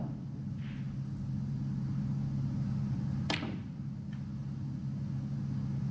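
Snooker shot: a single sharp click of the ball about three and a half seconds in, over a steady low hum.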